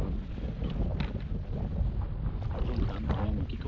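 Strong wind buffeting the microphone in gusts, over water slapping against the hull of a fishing kayak.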